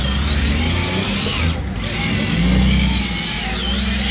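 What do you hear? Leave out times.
Ultra4 off-road race car engines in deep mud. First a steady, deep, low rumble.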